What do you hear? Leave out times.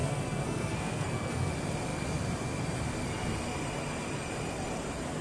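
Moscow metro 81-760A "Oka" train pulling into the station and slowing along the platform: steady wheel and running noise that eases off as it brakes.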